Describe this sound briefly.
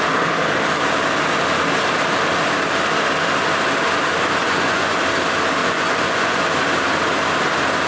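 Steady background room noise: an even hiss with a faint constant hum, unchanging throughout.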